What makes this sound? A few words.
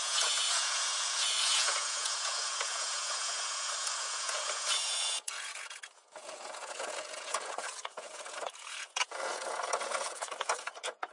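gas torch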